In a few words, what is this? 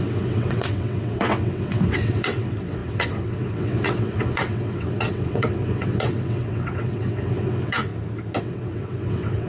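kitchenware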